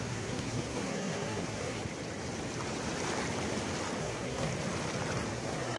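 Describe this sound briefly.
Floodwater rushing and churning in white foam below a barrage's open sluice gates: a loud, steady rush of water.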